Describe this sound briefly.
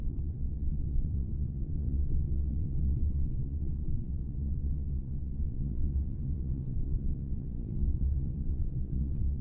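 Steady low rumble of a car driving along a road: engine and tyre noise, with no change in pace.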